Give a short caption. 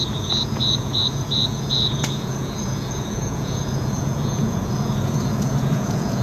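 Cricket chirping.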